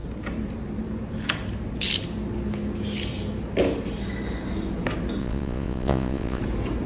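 A utility knife scraping and clicking along the edge of a corrugated plastic panel as it trims the excess, in a handful of scattered small strokes and taps about a second apart.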